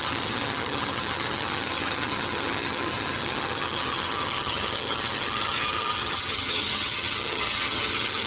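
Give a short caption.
Mobile Dimension Model 12 sawmill's engine running steadily while its large circular blade saws lengthwise through a log as the saw head is cranked along the track.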